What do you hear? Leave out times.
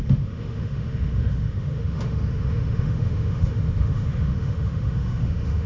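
Steady low rumble of wind buffeting the microphone inside a gutted minivan with its window glass missing, as the loose headliner fabric moves.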